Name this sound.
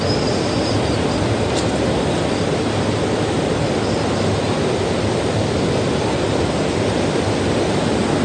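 ambient noise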